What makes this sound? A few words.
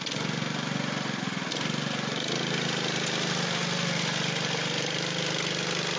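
small engine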